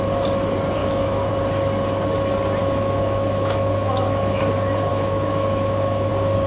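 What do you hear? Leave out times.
Gas-fired rotisserie with spits of whole chickens turning.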